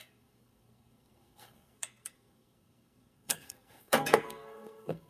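Metal clicks and knocks from a ball-lock gas disconnect and fittings being handled on a stainless-steel corny keg under CO2 pressure. The loudest is a ringing metal clank about four seconds in.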